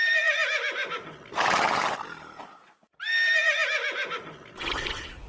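A horse whinnying twice: the same wavering, falling whinny is heard at the start and again about three seconds in, each followed by a breathy snort.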